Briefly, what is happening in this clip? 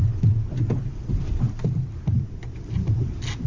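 Wind buffeting the microphone on an open bass boat, a gusty low rumble.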